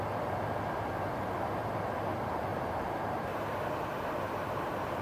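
Steady rush and drone of a tanker aircraft in flight heard inside its boom operator station, a constant noise of airflow and engines with a low hum beneath it. A faint steady whine sits above it and stops about three seconds in.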